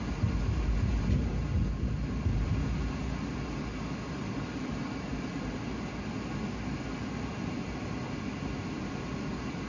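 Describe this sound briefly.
Semi-truck's diesel engine running, heard inside the cab as the truck rolls slowly.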